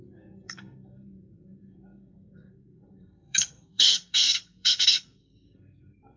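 Male black francolin calling: a short first note followed by three longer, harsh, grating notes in quick succession, about three and a half seconds in. A faint single chirp comes about half a second in.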